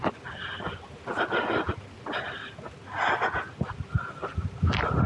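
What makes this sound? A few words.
breathing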